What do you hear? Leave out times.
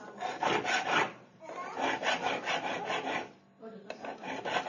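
Hand filing of silver with a long flat steel file.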